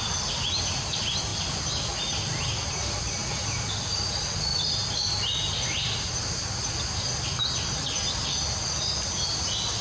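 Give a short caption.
Forest ambience: a steady high insect chorus with scattered short high chirps over it and a low rumble underneath.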